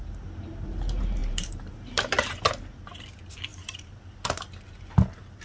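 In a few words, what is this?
hot air blower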